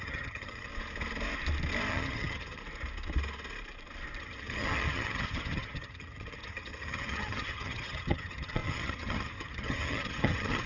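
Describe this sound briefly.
Dirt bike engine running hard, its pitch and loudness rising and falling with the throttle, with frequent knocks and rattles as the bike hits bumps and roots on the trail.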